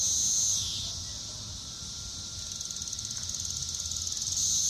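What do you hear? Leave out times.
Magicicada cassini periodical cicada of Brood IV calling.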